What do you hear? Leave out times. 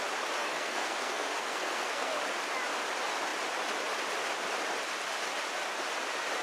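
Rushing water of a shallow, rocky mountain river tumbling over stones and small rapids.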